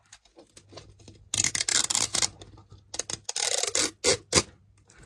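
Plastic sealing strip being peeled off a Mini Brands capsule ball: rapid crackling clicks in a few short bursts as the strip pulls away.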